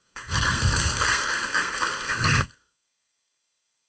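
Congregation applauding for about two seconds, then cut off suddenly.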